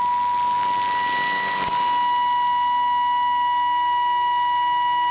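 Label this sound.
test tone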